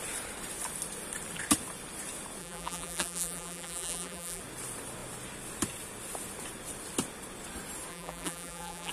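A few faint sharp snaps or taps, roughly every one to two seconds, over a steady high-pitched insect drone.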